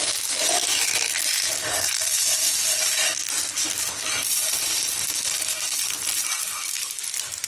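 Dosa cooking on a hot tawa: a crackling sizzle of batter with the scrape and clink of a metal spatula, loudest in the first half.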